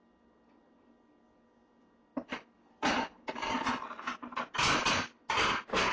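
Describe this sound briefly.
Kitchen utensils and cookware clattering.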